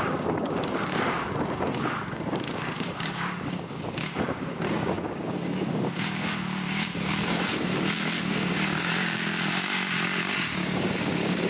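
Yamaha YFZ450 sport quad's single-cylinder four-stroke engine revving and running as the rider wheelies it. The engine is loudest about two-thirds of the way through.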